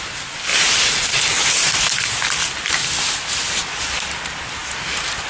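Footsteps crunching and crackling over rubble, dead leaves and broken debris, with scattered sharp snaps and clicks, the loudest about one and a half seconds in.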